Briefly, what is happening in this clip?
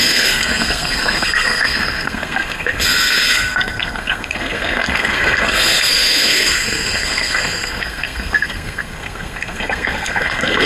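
Scuba diver breathing through a regulator underwater.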